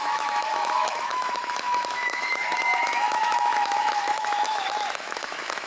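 Audience applauding with many claps, with long high cheers and whoops held over the clapping.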